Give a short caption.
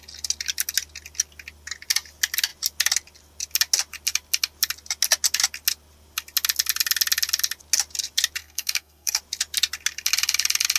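Typing on a computer keyboard: irregular keystrokes with several quick runs of rapid key presses, over a faint steady low hum.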